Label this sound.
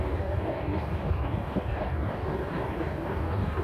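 freight train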